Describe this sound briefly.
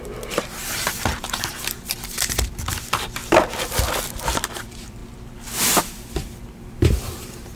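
Sealed Panini Dominion basketball card boxes being handled and opened: wrapping crinkling and tearing, cardboard scraping, and many sharp knocks as boxes are moved and set down on the table.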